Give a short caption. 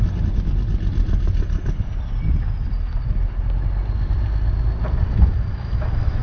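Steady low rumble of a semi truck and its flatbed trailer starting off and rolling along a gravel road, heard from the back of the trailer.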